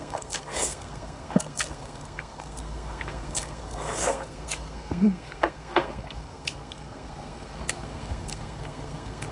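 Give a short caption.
Close-miked eating sounds: glass noodles in rosé sauce slurped and chewed in several short, wet bursts, with a few sharp clicks of chopsticks, over a steady low hum.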